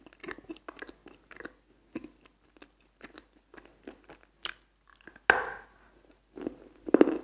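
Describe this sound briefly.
Close-miked biting and chewing of a frozen white dessert.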